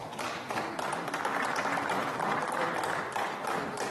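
Scattered applause from members of a parliamentary chamber, individual claps standing out rather than merging into a dense roar.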